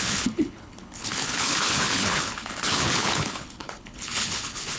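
A thin plastic carrier bag full of chip packets crinkling and rustling as it is shaken and rummaged through, in several loud bursts.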